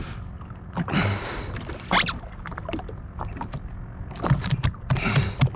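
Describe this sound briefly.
Choppy sea water sloshing against a Sea-Doo Fish Pro's hull as it sits adrift, with a steady low rumble. Several short knocks and clatters come from handling on board.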